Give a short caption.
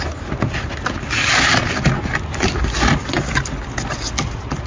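A cardboard Priority Mail box being opened by hand: cardboard and tape tearing, flaps scraping and crinkling, with irregular clicks and knocks as the box and its contents are handled.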